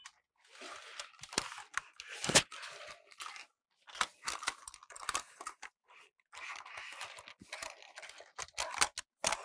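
Hands handling and turning a large plastic Thomas the Tank Engine toy: irregular bursts of scraping and rustling, with sharp plastic clicks and knocks, broken by short silences.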